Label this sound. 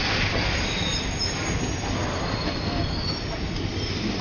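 train wheels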